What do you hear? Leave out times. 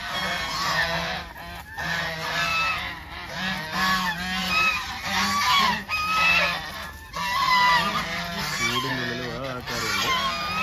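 A flock of white domestic geese honking and calling over one another while feeding.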